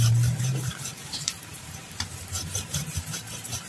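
Soft cookie dough being rubbed down a stainless-steel box grater, faint irregular scratchy strokes as crumbs fall onto baking paper. A low rumble in the first second is the loudest part.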